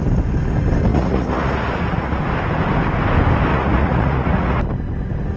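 Snowmobile engine running with wind buffeting the microphone. A louder rushing hiss swells about one and a half seconds in and cuts off suddenly about a second before the end.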